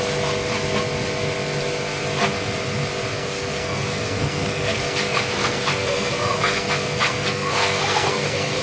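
Electric high-pressure washer (2300 W, 210 bar) running with a steady hum, its water jet hissing and spattering against a motorcycle and the wet ground. The spattering gets louder and choppier in the second half.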